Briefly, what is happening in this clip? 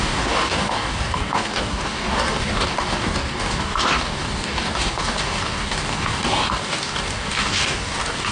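Steady patter of rain with scattered sharp clicks.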